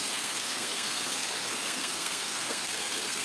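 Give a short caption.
Rainwater gushing steadily from a roof spout, an even, constant rush of water.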